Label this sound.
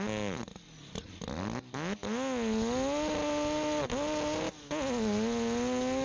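car engine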